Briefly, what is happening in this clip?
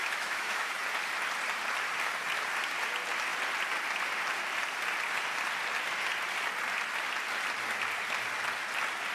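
Audience applauding.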